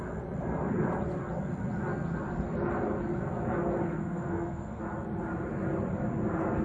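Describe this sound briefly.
Fighter jet flying overhead at an air show, its jet engines making a steady rumble.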